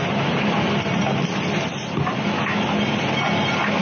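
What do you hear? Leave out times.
Crisp deep-fried noodles crackling and rustling as fingers break them apart on a plate, over a steady low kitchen hum.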